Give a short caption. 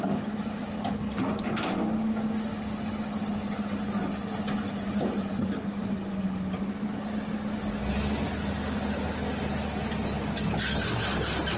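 Hitachi hydraulic excavator's diesel engine running steadily as it digs sand and swings the loaded bucket.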